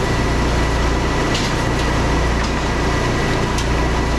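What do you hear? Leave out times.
A Wood-Mizer band sawmill and a Baker edger running at the same time, a loud, steady machinery drone, with white oak being sawn and edged.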